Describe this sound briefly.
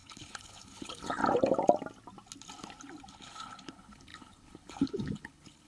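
Pool water heard through an underwater camera: a muffled, low wash of water movement.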